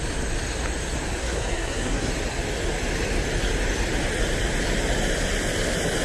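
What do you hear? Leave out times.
Insects chirring steadily at a high pitch over a constant low rumble of wind and road noise.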